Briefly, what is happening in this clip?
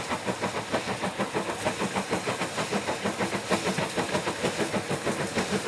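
Bulleid Pacific steam locomotives hauling trains.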